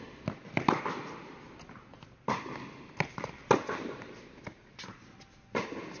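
Tennis rally on an indoor hard court: repeated sharp pops of balls struck by rackets and bouncing, each echoing in the hall, the loudest a forehand about three and a half seconds in.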